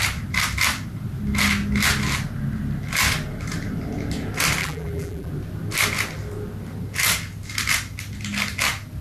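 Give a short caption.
Plastic 5x5 Rubik's cube being turned by hand: sharp clicks and clacks as its layers snap round, in irregular runs of a few turns with short pauses between.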